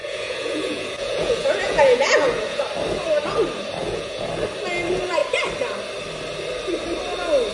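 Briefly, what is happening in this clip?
Handheld electric mixer running steadily in a bowl of batter, with a few brief breaks.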